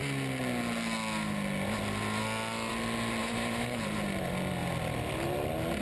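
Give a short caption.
Supermoto race motorcycle engine heard onboard at racing pace, its revs climbing hard on each acceleration and dropping away as the bike brakes and leans into the next corner, over and over.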